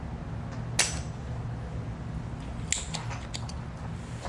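Spring-loaded solder sucker (desoldering pump) snapping once, sharply, about a second in as its plunger is released to pull molten solder out of the circuit board's pin holes. A few lighter clicks and taps of tools follow around three seconds in.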